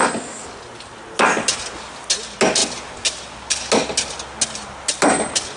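Track spikes driven into wooden railway ties with a long-handled spike maul: five heavy blows about one and a quarter seconds apart, with lighter clinks between them.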